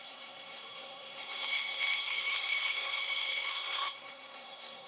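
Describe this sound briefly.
Bandsaw cutting a printed circuit board panel into small boards: four stretches of a louder, high-pitched cutting whine as the blade goes through the board, with the saw running freely in between.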